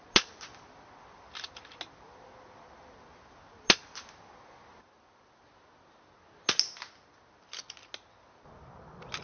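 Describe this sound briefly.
FX Dynamic .177 sub-12 ft-lb PCP air rifle with a sound moderator, firing single shots.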